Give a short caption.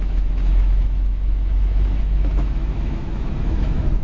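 Scania OmniCity N230UD double-decker bus's five-cylinder diesel engine running as the bus drives along, heard from inside the passenger saloon as a deep rumble with road noise and small interior rattles.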